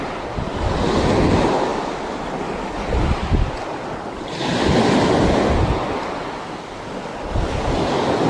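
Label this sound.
ocean waves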